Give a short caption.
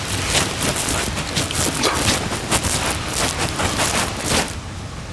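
Footsteps.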